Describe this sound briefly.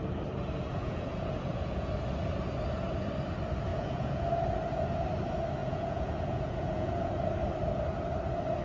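Kaohsiung MRT Red Line train running, heard from inside the car: a steady rumble of the ride with a hum of a few steady tones.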